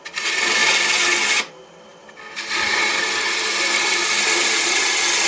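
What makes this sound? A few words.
wood lathe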